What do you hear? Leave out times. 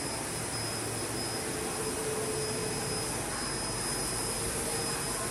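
Flatbed inkjet printer running as its print carriage travels over the bed: a steady machine hiss with a thin high whine over it.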